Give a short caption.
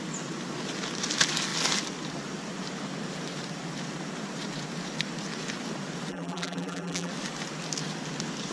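Brief scratchy rustles and scrapes of a wooden stick and dry leaves being worked into a rock crevice, three or four short bursts with a few small ticks, over a steady faint hiss.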